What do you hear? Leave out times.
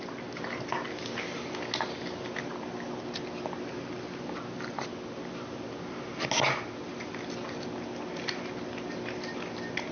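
A cat chewing and crunching food from a bowl, faint.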